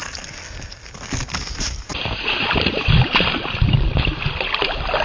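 Water sloshing and splashing in an ice-fishing hole as a hand works in it, with small irregular slaps and knocks. Faint at first, with the splashing starting about two seconds in.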